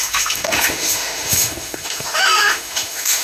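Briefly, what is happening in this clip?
Water sloshing and trickling in a concrete fish tank.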